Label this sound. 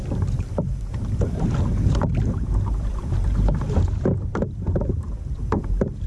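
water splashing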